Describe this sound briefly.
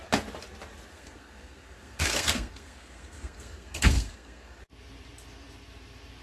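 Scattered knocks and thumps of someone moving about a room.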